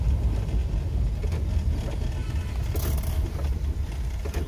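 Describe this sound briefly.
Maruti Suzuki Gypsy King driving on a wet road, heard from inside the cabin.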